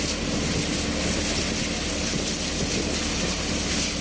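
Tractor-driven multicrop thresher running while threshing a crop: a steady, loud mechanical din of the machine together with the tractor's engine, with a constant hum underneath.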